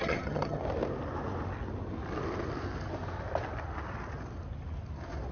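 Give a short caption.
Skateboard wheels rolling on concrete.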